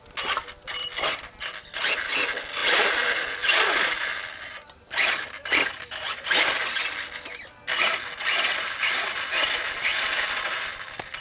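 Axial Yeti RC rock racer's electric motor and drivetrain whirring in irregular bursts as the throttle is worked, with the tyres and chassis knocking and scraping on wooden planks as it crawls over them.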